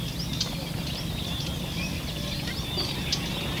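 Small birds chirping and whistling in many short, quick calls over a steady low rumble.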